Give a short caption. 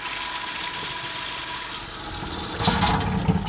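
Water running from a kitchen faucet as a freshly filled under-sink electric mini-tank water heater is vented through it, the tank's air pushed out at the tap.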